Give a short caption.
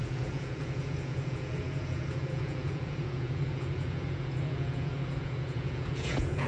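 Elevator car running with a steady low hum.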